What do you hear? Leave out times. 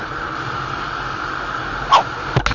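Motor scooter riding at speed.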